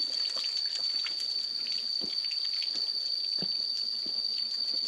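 Small cascading waterfall trickling and splashing, with many scattered drips. A steady high-pitched whine, louder than the water, runs throughout.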